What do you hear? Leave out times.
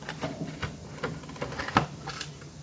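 Thin clear plastic cover sheet being peeled off a plastic packaging tray by its pull tab: a scatter of small clicks and light rustles.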